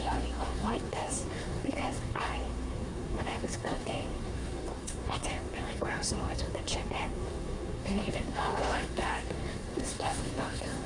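A woman whispering close to the microphone, too quietly for words to be made out, with scattered short clicks throughout.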